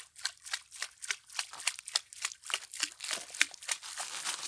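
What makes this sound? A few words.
fish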